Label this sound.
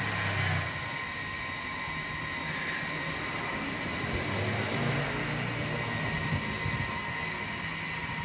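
machine hum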